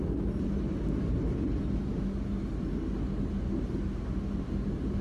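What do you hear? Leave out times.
Argo Dwipangga passenger train running.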